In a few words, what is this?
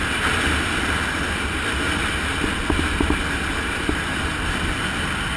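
wind noise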